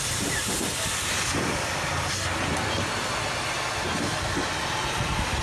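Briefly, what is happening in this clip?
Oxy-fuel cutting torch hissing as its jet cuts through steel plate.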